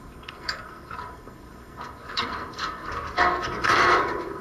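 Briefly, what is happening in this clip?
Light clicks.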